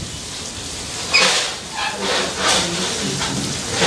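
Indistinct voices of a small group of men talking over a steady hiss of noise.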